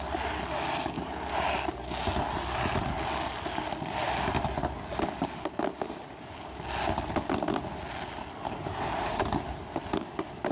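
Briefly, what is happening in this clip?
Fireworks display.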